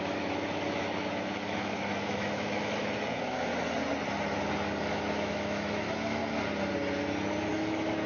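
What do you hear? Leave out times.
Tractor engines running as a bogged-down tractor is towed out of mud.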